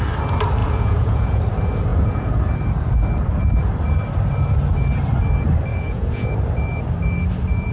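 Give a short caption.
A vehicle's reversing alarm beeping in a steady, rapid series over a continuous low rumble.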